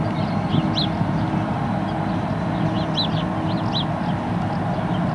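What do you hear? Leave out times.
Steady low drone of a passing container ship's engines.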